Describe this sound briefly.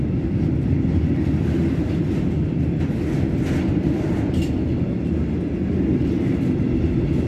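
Freight train of tank wagons rolling past at close range: a steady rumble of wheels on rail with repeated clicks over the rail joints.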